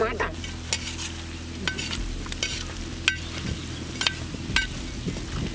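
Mutton curry sizzling in thick gravy as it is stirred with a metal spoon in the pan, the spoon clicking and scraping against the pan every half second to a second, some strokes with a short metallic ring.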